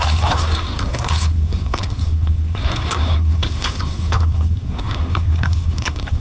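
Scattered light clicks and taps from fishing tackle being worked on a boat while a small trout is reeled in, with one sharper click a little under one and a half seconds in, over a low steady hum.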